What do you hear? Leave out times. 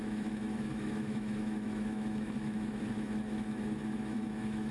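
Mercury outboard on a speedboat running at high speed, with the rush of spray and wind over the hull.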